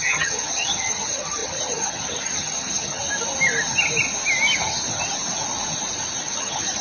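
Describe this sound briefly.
Steady high-pitched drone of insects, with scattered short chirping bird calls throughout and a low rush of river water underneath.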